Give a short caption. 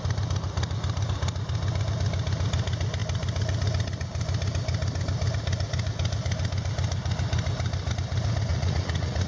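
Harley-Davidson FXSB Breakout's V-twin engine idling steadily.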